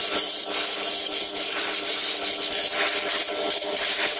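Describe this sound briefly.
Paint being sprayed onto small model-car parts: a steady spray hiss with a fast pulsing in it and a low steady hum underneath.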